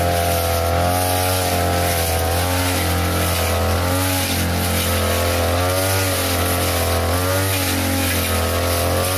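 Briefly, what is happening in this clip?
Backpack brush cutter's 42cc two-stroke engine running at high speed.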